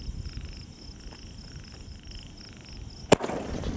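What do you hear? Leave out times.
Sky shot aerial firework.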